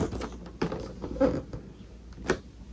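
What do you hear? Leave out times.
Hands handling a cardboard and plastic window-box action-figure package: irregular rustles, scrapes and light knocks, a few of them sharper.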